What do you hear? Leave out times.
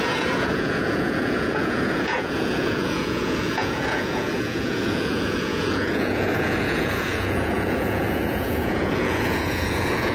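Oxy-fuel cutting torch flame hissing steadily as it heats steel plate, with a few sharp ticks.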